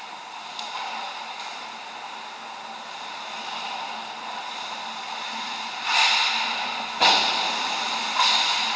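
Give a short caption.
Ice hockey rink during play: skates scraping and hissing on the ice in a steady wash of noise.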